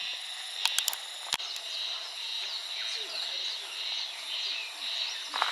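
Outdoor ambience of a steady, high-pitched insect drone, with a few short chirps and two or three sharp clicks about half a second in.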